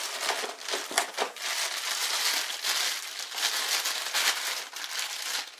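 Crumpled brown packing paper and plastic bubble wrap crinkling and rustling as hands dig an item out of a shipping box and pull it free. The crinkling starts abruptly, goes on continuously with many small crackles, and dies away near the end.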